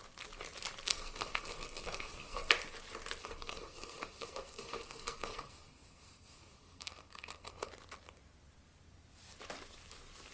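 Silicone-coated balloon whisk beating a thick mixture of creamed butter, sugar and honey in a glass bowl. Quick strokes click against the glass and the batter rustles wetly. It is busiest in the first half, softer after, with a brief pause about eight and a half seconds in.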